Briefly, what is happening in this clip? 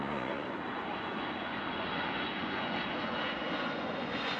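Jet airliner engines on landing approach.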